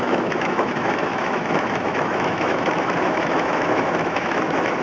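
Heavy rain falling on a vehicle, heard from inside the cab: a steady, even hiss with the vehicle's low running noise beneath it.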